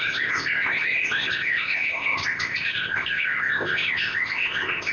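White-rumped shamas singing, a dense unbroken run of fast, overlapping warbled and whistled phrases with harsher notes mixed in.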